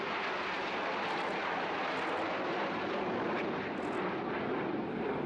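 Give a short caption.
Jet engine noise from a close formation of seven Aermacchi MB-339 jet trainers flying overhead, a loud, steady rushing sound without breaks.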